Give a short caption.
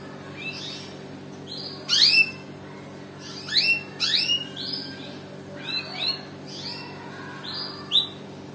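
Canary giving short, high chirp calls, one after another with brief gaps, some in quick pairs.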